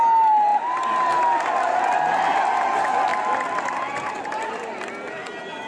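Large crowd in grandstands cheering and shouting with many voices at once, a long held shout standing out above the noise in the first second and a half. The cheering eases off toward the end.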